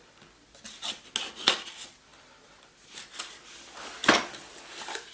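Cardboard box being handled and opened on a wooden floor: rubbing and scraping of cardboard with a series of sharp taps and knocks, the loudest about three and a half seconds in.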